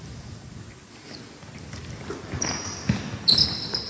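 Sneakers squeaking on a hardwood basketball court, with a few thuds of the ball, as players shuffle and pass. Quiet at first; the short high squeaks and thuds begin about halfway in.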